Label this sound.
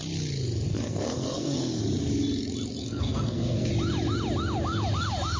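motorcycle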